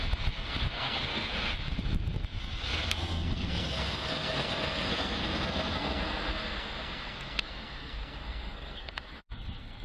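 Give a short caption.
High Speed Train (Class 43 HST) sets passing, in three cut-together clips. First the rumble of Mk3 coaches with a steady high wheel squeal. After an abrupt cut, a power car runs through fast with a squeal and an even clatter of wheels over the rail, and after another cut comes loud low rumble with uneven bangs.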